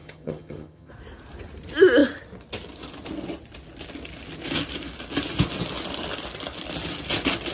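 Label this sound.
wrapping paper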